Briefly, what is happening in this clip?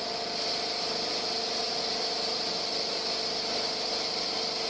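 Multi-head, multi-needle quilting machine running at high speed: a loud, steady mechanical whirr with a hissing top and a faint steady hum underneath.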